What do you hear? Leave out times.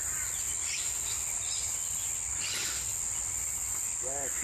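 Insects outdoors making a steady, high-pitched drone, with a few faint brief sounds over it.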